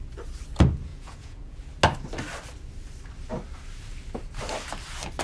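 Indoor household handling noises: two sharp knocks, a little over a second apart, like a cupboard or door, then a spell of rustling and light clatter near the end.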